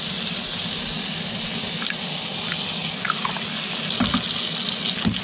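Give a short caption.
Butter and eggs sizzling in a nonstick frying pan, with a few sharp taps of a wooden spatula against the pan.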